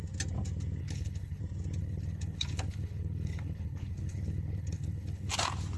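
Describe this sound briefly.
An engine running steadily at idle, a low, even drone.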